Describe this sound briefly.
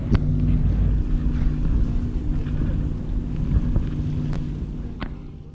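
Steady low drone of a boat engine on the water, with wind on the microphone and a few sharp knocks and clicks.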